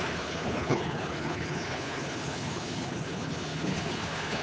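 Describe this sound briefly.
Aquarius trailer concrete pump running as it is fed fresh concrete from a batching plant.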